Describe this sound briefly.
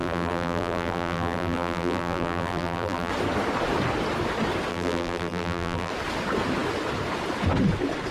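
Shallow river water rushing steadily over a riffle, with a few sharp knocks.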